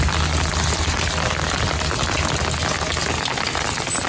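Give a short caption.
Light rain pattering and dripping on leaves: a fine, even crackle of many small drops.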